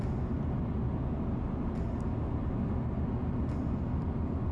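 Steady low rumbling noise on a ship's deck, with a few faint clicks.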